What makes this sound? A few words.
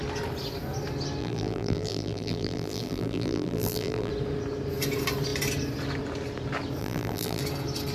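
truck engine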